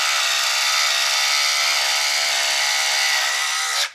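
Cordless split-end hair trimmer's small electric motor running with a steady whine as a strand of hair is fed through it, switching off at the very end.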